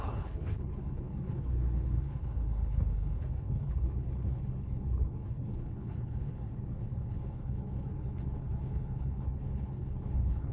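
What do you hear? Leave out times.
Diesel truck engine and road noise heard from inside the cab while driving: a steady low drone, with the engine note shifting up and down a few times.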